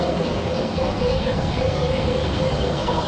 small village morning, birds chirping, Traffic sound, chicken crowing
Zoom H2n MS+XY